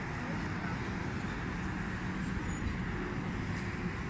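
Steady road traffic noise from cars driving past.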